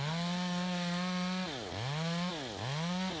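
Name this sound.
chainsaw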